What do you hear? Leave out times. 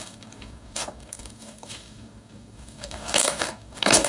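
Hands squishing, stretching and pressing a thick, creamy butter-clay slime, making sticky crackles and small pops at irregular moments, with a few louder clusters.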